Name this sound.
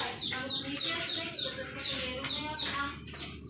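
bird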